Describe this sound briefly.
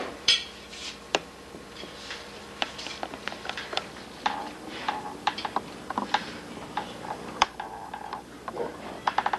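Cutlery clinking and scraping against plates and dishes as people eat, a scatter of irregular clinks, some ringing briefly.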